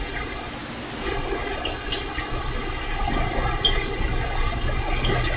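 Portable reel-to-reel tape recorder switched on, giving a steady hum and hiss, with a couple of faint clicks as its controls are pressed.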